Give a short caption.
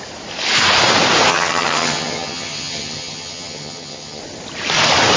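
Small Mediterranean waves breaking and washing up a coarse sand beach with scattered pebbles.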